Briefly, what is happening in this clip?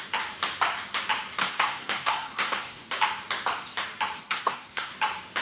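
Table tennis ball in a steady forehand practice rally.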